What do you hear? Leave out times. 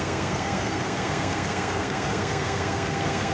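Władimirec T-25 tractor's two-cylinder air-cooled diesel running steadily under load, together with a Bizon Z020 trailed combine harvester working as it cuts wheat. There is a steady high whine over the engine's drone.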